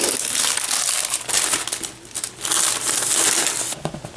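Clear plastic record sleeves crinkling and rustling as vinyl LPs are handled and slid out of them. The rustling comes in two stretches with a short lull between and dies down near the end.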